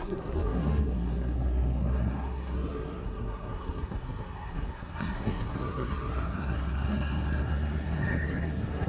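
Toyota counterbalance forklift driving, heard from the driver's seat: a steady low rumble with a whine that rises and falls in pitch as it speeds up and slows, then climbs about halfway through and holds steady.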